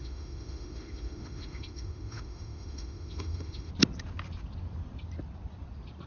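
Steel bonsai shears cutting twigs on a Thai ebony (ta-ko) bonsai: one sharp snip a little past halfway, among light clicks and rustles of the blades and branches being handled.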